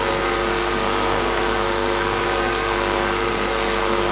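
Steady electrical hum with hiss from a church sound system, an even stack of unchanging tones, the sign of a wireless microphone that is cutting out and not receiving.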